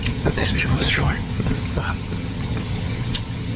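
Close-miked mouth sounds: a cluster of wet clicks and soft breathy noises from about half a second to one and a half seconds in, ending in a sharp click. A steady low hum runs underneath.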